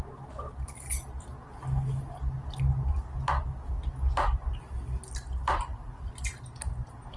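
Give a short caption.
A fork clicking and scraping against a food container at irregular intervals, with chewing in between.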